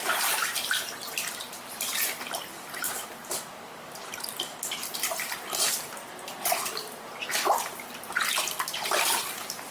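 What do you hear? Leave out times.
A dog's paws splashing as it wades around in shallow water in an inflatable paddling pool: irregular sloshes and splashes, some louder than others, with no steady rhythm.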